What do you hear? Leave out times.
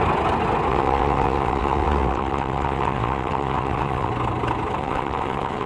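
New Holland Fiat 480 tractor's diesel engine running steadily.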